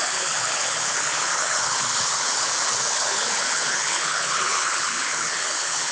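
Stylecraft Cosmic blow dryer with a diffuser attachment running steadily, a constant rush of blown air and motor hiss.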